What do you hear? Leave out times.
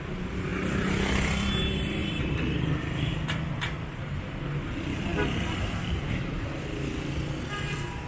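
City street traffic: cars, taxis and motorcycles driving past in a steady rumble.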